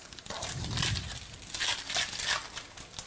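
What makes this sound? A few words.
card pack wrapper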